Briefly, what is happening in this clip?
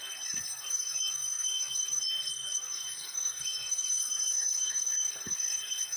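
Handheld angle grinder with a diamond cup wheel grinding a bluestone slab's square edge down toward a rounded half-round profile: a steady high-pitched whine over a continuous gritty hiss of stone being ground.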